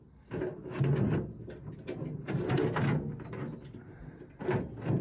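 Steel chain and metal parts clanking and rattling in irregular bursts, with a few louder knocks, as a hoist chain is handled on a combine's unloading auger.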